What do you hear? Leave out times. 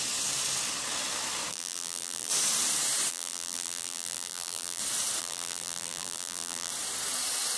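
High-pressure water jet from a hydro-blasting lance hitting a metal motorcycle wheel rim, a steady loud hiss as it strips the gold paint down to the primer.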